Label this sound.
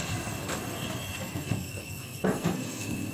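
vehicle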